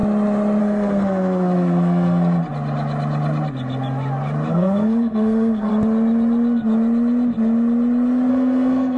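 Car engine held at high revs through a burnout, with the tyre spinning. Its pitch steps down about two and a half seconds in, climbs back a couple of seconds later and then holds, with brief dips in revs.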